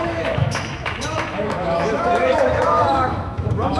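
Basketball bouncing on a hardwood gym floor during play, a run of sharp knocks, with players' and spectators' voices calling out over it.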